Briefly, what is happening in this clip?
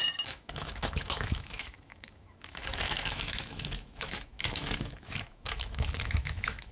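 Clear slime packed with small plastic star beads being stretched, squeezed and pressed by hand: irregular squishing and crackling with clicks from the beads.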